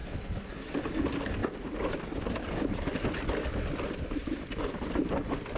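Mountain bike ridden downhill on a rocky, leaf-strewn dirt singletrack: tyres crunching over dirt and stones, with a steady run of small knocks and rattles from the bike over bumps and a low rumble underneath.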